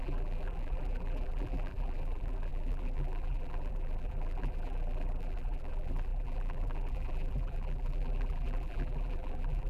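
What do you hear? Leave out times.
Rain falling on a car's roof and windscreen, heard from inside the cabin, with a steady low hum underneath.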